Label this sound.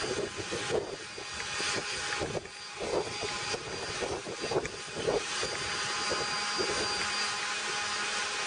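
power sander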